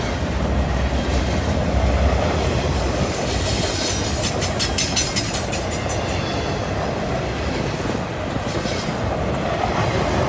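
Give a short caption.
Double-stack intermodal container well cars of a freight train rolling past.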